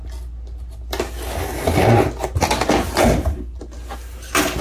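A box cutter slitting the packing tape along a cardboard box's seam, then the cardboard flaps being pulled open and folded back with scraping, rustling and a few sharp knocks, the loudest a little after three seconds in.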